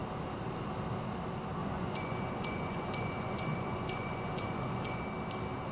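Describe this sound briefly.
Minute repeater of a Chopard L.U.C Full Strike Sapphire.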